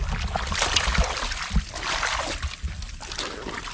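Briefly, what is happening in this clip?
Hands sloshing and splashing through shallow muddy water, groping in the mud for fish, in irregular bursts.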